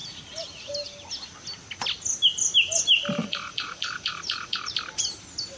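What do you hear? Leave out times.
A songbird singing.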